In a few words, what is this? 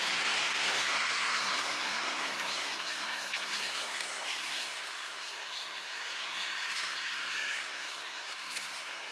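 water wheel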